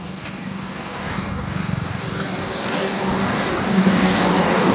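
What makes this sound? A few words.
car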